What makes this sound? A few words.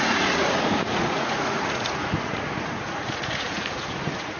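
traffic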